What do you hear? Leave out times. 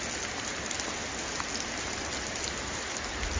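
Steady rain falling, with scattered close drops ticking.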